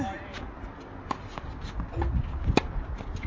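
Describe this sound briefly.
Tennis ball being struck with rackets in a doubles rally.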